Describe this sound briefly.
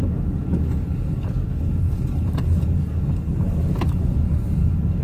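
Steady low road and engine rumble inside a moving car's cabin.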